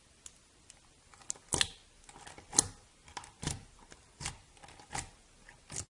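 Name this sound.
slime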